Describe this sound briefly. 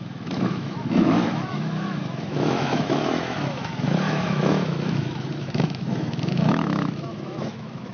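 Enduro motorcycle engines revving in short bursts, rising and falling in pitch, as the bikes are ridden over log and tyre obstacles, with knocks and crowd chatter around them.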